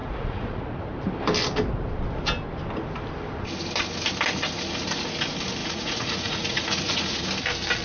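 A few metal clicks and clinks of a socket ratchet working stainless steel bolts. About three seconds in, this gives way to the steady sizzle of eggs and sausages frying in a pan, with a few sharp clinks.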